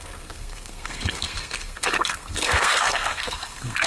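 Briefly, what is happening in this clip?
Hands splashing and churning shallow muddy water.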